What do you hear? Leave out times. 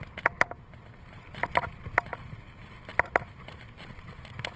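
Mountain bike ridden along a dirt singletrack.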